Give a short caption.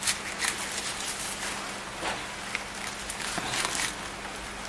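Paper yarn crackling and rustling in faint, irregular little clicks as it is drawn through the stitches with a large crochet hook while single crochet is worked.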